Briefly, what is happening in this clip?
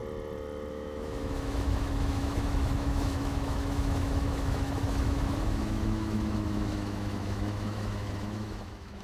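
Small wooden fishing boat's motor running.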